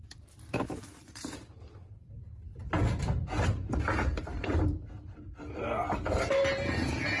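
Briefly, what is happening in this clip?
A steel safety chain and padlock rattling and clinking against a car's front suspension as they are unhooked from the removed coil spring and lower control arm, with knocks of loose metal.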